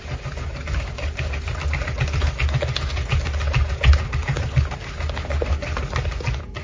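A whisk beating eggs and sugar by hand in a plastic bowl: a fast, steady run of clicks and scrapes, broken briefly near the end.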